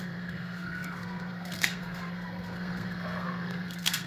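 Water at a rolling boil in an aluminium pot on a gas burner, bubbling as broken spaghetti is dropped in, over a steady low hum. A few sharp clicks sound, the loudest a little before halfway.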